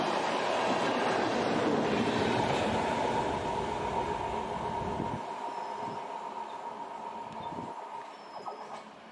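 Passenger coaches of an express train rolling past close by, their wheels rumbling on the rails with a steady high squeal. The rumble stops abruptly about five seconds in, and the remaining sound fades as the train moves away.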